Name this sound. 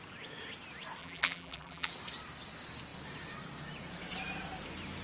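outdoor ambience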